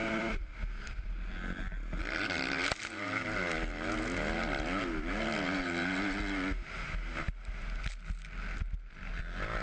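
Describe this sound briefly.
Motocross dirt bike engine heard from on board, its pitch rising and falling again and again as the rider accelerates, shifts and rolls off for corners, with a steady rush of wind over the microphone.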